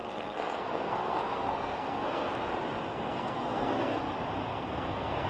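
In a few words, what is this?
race cars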